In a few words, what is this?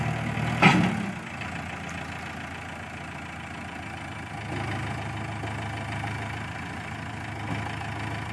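backhoe loader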